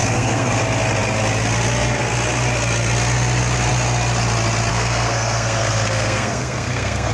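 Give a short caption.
Kubota L4708 tractor's diesel engine running.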